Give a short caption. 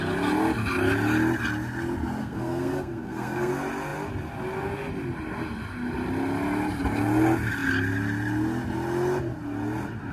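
Pickup truck doing a burnout in circles: the engine revs rise and fall again and again while the rear tires spin and squeal on the pavement.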